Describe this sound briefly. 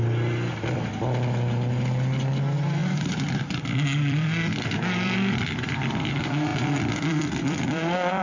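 Rally car engine revving hard through its gears, the pitch climbing and dropping again and again as it drives a twisty stage.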